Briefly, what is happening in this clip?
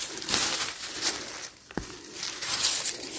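Rustling and crinkling of forest undergrowth being handled while mushrooms are picked.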